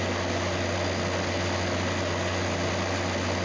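Newly installed hermetic refrigeration compressor of a wine cooler's condensing unit running, with its condenser fan: a steady low hum under an even whir. It runs smoothly, working normally after the compressor change.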